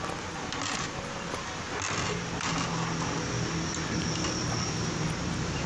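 Eating sounds: biting into and chewing a piece of sweet chili glazed fried chicken, with a few sharp crisp clicks about one and two seconds in.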